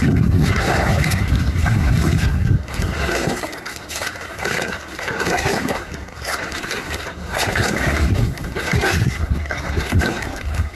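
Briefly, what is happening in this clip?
Shallow water splashing and lapping in small, irregular splashes.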